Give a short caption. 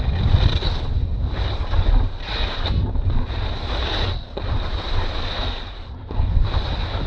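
Wind rushing over the microphone while skiing downhill.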